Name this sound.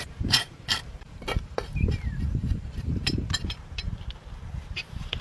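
knocks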